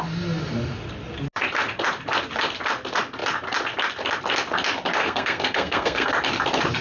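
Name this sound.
clapping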